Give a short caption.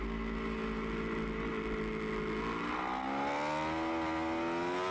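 2016 Aprilia Tuono V4 1100 Factory's V4 engine heard from on board at track speed, through a baffled Austin Racing GP1R end can. The revs climb and fall again and again as the bike accelerates out of corners and slows into the next ones.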